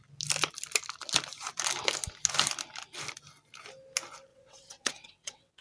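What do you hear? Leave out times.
Plastic courier mailer bag being torn open and crinkled.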